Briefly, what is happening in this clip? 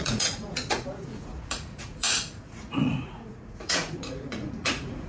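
Scattered metallic clicks and clinks of hand tools and parts on a scooter's rear brake and exhaust assembly, irregular.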